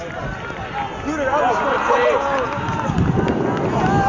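Indistinct voices of players calling out across an open grass field during an ultimate frisbee point, with a low rumble rising about three seconds in.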